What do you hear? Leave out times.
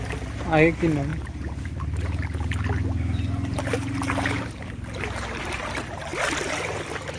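Water splashing as a person wades in a shallow river hauling in a cast net, over a steady low hum.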